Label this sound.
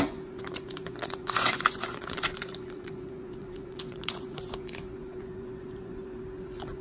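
foil wrapper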